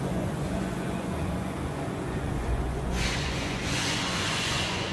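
Steady low mechanical hum of a truck shop, with a loud hiss that starts about three seconds in and lasts nearly two seconds.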